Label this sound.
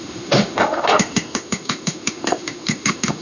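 whisking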